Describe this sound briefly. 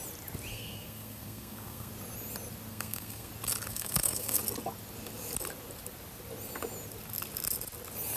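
Fishing tackle being handled in a small boat while a crab is taken off a lure with a lip grip: scattered clicks and rustles of rod, reel and grip.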